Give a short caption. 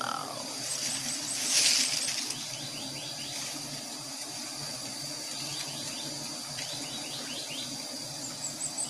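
Steady low hum of a colony of giant honeybees (Apis dorsata) at their open comb.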